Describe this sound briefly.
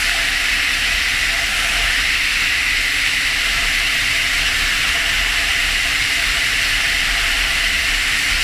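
Snowmobile at steady speed, heard from the rider's own sled: a loud, constant hiss of engine, track and wind noise, with a fluttering low rumble of wind on the microphone.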